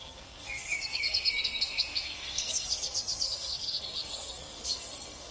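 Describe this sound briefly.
A mixed chorus of wild birds singing and calling.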